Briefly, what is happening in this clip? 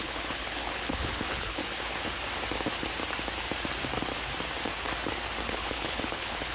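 Heavy rain falling steadily.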